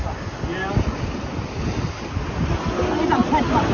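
Wind buffeting the microphone over the wash of ocean surf breaking on jetty rocks, with brief snatches of voices just before a second in and again near the end.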